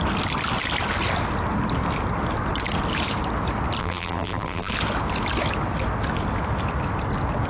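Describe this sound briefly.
Small river waves lapping and splashing against the shore in irregular slaps, a few of them louder.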